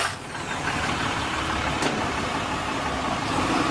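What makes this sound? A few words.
truck engine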